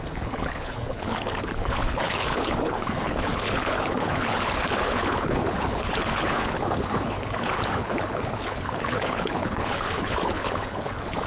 Sound effects > Natural elements and explosions
Weak sea waves hitting a rocky side of the beach